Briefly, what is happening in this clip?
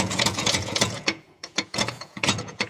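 Rapid metallic ratcheting clicks in bursts from a ratchet wrench.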